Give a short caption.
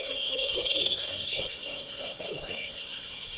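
Night chorus of crickets chirping in high, steady trills.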